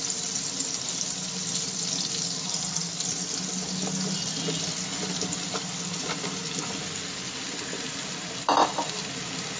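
Butter sizzling and frying in a non-stick kadhai, the sizzle carrying on as quartered button mushrooms go into the pan. A short, loud clatter about eight and a half seconds in.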